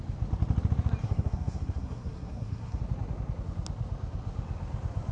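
Honda H'ness CB350's single-cylinder engine running at low revs with a steady, even exhaust beat, picking up a little about half a second in.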